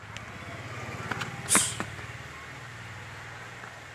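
A steady low machine hum with one sharp knock a little under two seconds in.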